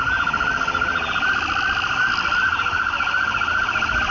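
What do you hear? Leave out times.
Police motorcycle siren sounding continuously in a fast, steady warble, with wind rush and motorcycle engine noise underneath.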